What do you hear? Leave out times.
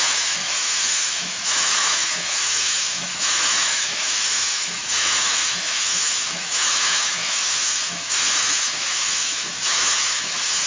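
Steam locomotive moving off slowly with its cylinder drain cocks open.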